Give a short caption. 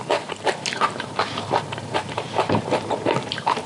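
Close-miked crunching and chewing of food eaten by hand.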